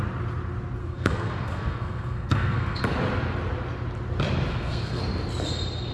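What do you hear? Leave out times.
A basketball bouncing now and then on a hardwood gym floor.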